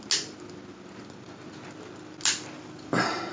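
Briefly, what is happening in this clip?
Boiled lobster claw shell cracked apart by hand: a few light clicks.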